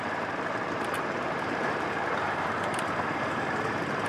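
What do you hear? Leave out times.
Steady rumbling of a 7.5-inch gauge ride-on train's steel wheels rolling along the rails at speed, with a few faint ticks.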